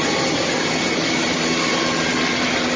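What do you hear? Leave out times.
Twin-table CNC wood router running: a steady, dense rushing noise from its spindles and vacuum hold-down, with several whining tones that come and go.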